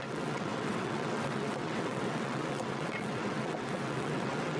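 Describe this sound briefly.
Chinese cleaver slicing through food onto a wooden cutting board.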